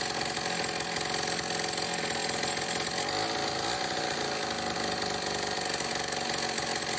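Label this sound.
chainsaw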